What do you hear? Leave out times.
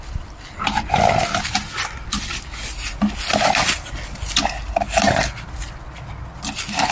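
Three dogs, one an American Bulldog x Lurcher puppy, play-fighting in leaf litter: scuffling, panting and a few short vocal yips or growls.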